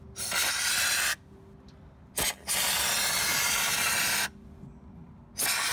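Compressed-air underbody spray gun set to about 30 psi, spraying warmed Waxoyl rustproofing in three hissing bursts, each one to two seconds long, as the trigger is squeezed and released. A short sharp click comes just before the second burst.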